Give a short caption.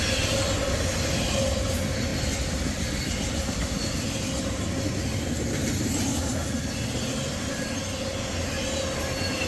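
Double-stack intermodal freight train rolling past: a steady rumble of wheels on the rails with a continuous whine from the wheels squealing, and a few sharp clanks as the cars go by.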